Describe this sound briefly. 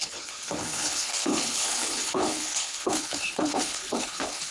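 Finely chopped garlic sizzling in melted butter in a kadai with a steady hiss.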